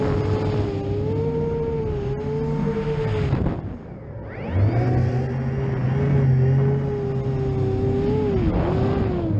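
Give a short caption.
12S X-class FPV racing drone's brushless motors and propellers whining under throttle, with wind rushing over the onboard camera.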